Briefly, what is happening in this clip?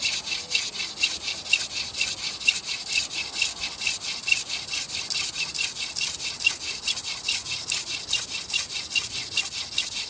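Hand-drill spindle spun back and forth between the palms in the notch of a wooden hearth board: a rapid, even rhythm of dry wood-on-wood rubbing as the spindle grinds out wood dust toward an ember.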